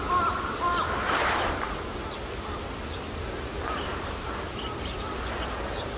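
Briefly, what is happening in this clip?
Birds calling.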